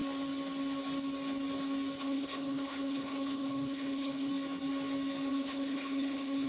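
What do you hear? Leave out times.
Stick-welding arc from a Vulcan 4400-AS nickel-chrome-vanadium rod burning steadily, a continuous hiss, as weld is built up on top of a broken stud deep inside a threaded housing to make an extension for pulling it out.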